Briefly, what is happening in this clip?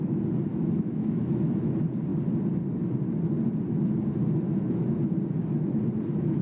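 Jet airliner cabin noise heard from a window seat over the wing.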